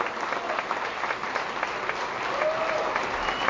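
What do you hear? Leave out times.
Audience applauding in a hall: a dense wash of many hands clapping.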